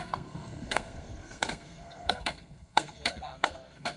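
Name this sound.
hammering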